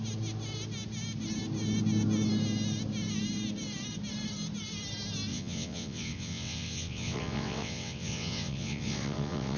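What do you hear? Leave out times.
Honey bee caught in a spider web buzzing its wings in a low drone that shifts in pitch as it fights the spider.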